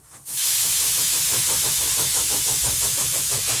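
Steam hissing steadily, starting about half a second in, with a faint fast rhythmic beat underneath.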